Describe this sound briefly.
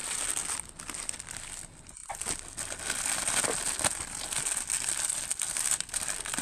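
Clear plastic packaging crinkling and rustling as it is handled: a dense, continuous run of small crackles.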